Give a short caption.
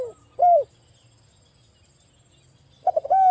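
Spotted dove cooing its call over and over.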